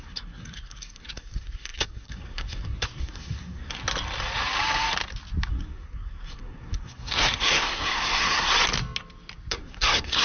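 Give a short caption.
Cordless impact wrench spinning the wheel spacer's nuts down onto the truck's hub studs, only snugging them.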